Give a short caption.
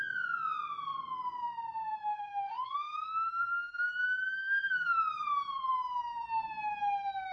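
Police siren wailing.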